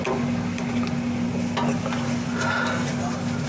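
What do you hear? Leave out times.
Handling noise from a hand-held phone camera being moved about.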